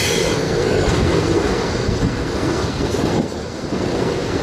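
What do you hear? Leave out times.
Loaded flatcars of a long freight train rolling past: a steady rumble and clatter of steel wheels on rail.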